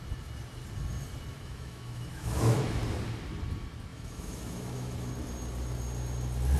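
The 1978 Ford F350's 351 Cleveland V8 is running and being revved. There is one sharp blip of revs about two and a half seconds in, then the revs build more slowly to a peak near the end.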